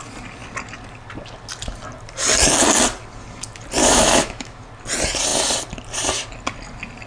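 A person slurping instant ramen noodles, close to the microphone: four noisy slurps starting about two and a half seconds in, the last one short.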